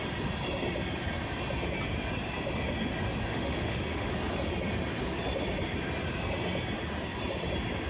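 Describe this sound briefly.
Tank cars of a long Florida East Coast Railway freight train rolling past.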